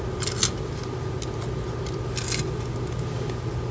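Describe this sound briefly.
Short clicks and scrapes of a metal SmallRig camera cage being handled and fitted around a Sony a6500 camera body, in several small clusters over a steady faint hum.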